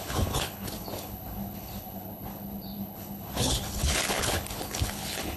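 Rustling and crinkling of a printed cross-stitch canvas being handled, with a few faint clicks at first and a run of louder rustles in the last couple of seconds.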